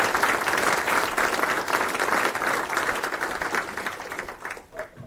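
Audience applauding, many hands clapping at once, which dies away near the end.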